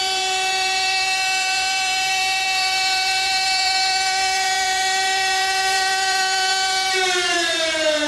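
A siren sounding one steady wailing tone, then winding down with a slowly falling pitch for the last second or so.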